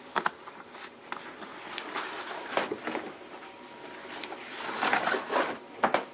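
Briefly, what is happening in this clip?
Damp clothes being pulled out of a portable washer's plastic spin tub.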